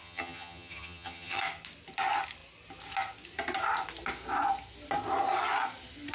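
Metal slotted spoon stirring tempering seeds and dals in hot oil in a granite-coated frying pan, scraping the pan in repeated uneven strokes with sharp clicks, over a light sizzle of the oil.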